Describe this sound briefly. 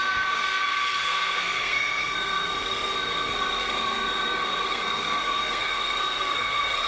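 Jet engine of a railway jet snowblower running with a steady high whine over a rushing hiss.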